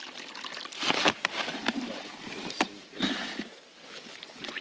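Water splashing and sloshing in several short bursts, with a couple of sharp clicks or knocks.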